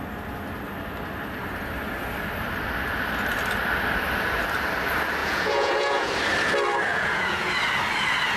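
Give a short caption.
A passenger train on the Northeast Corridor approaching and running past at speed, growing louder as it nears.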